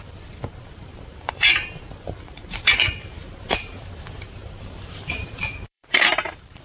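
About four sharp metallic clinks and scrapes, each with a brief ring, like metal utensils knocking against camping cookware; the loudest come near the start and about two-thirds of the way through.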